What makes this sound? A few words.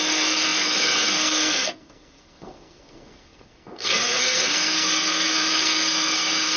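toolpost drill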